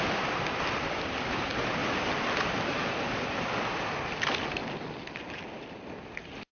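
Loud wind rushing over the microphone of a camera moving fast over a sand dune, a steady roar that fades over the last couple of seconds and cuts off abruptly.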